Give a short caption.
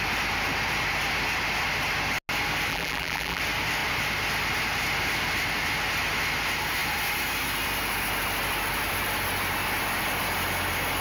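Log band saw running and sawing lengthwise through a large log: a loud, steady machine noise with a low hum.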